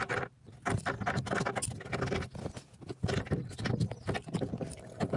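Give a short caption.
Irregular clicks, taps and rustles of hands and an adjustable spanner working on a thermostatic radiator valve, many small knocks close together.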